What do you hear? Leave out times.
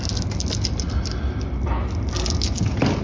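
A Smarties candy wrapper crinkles crisply in a hand.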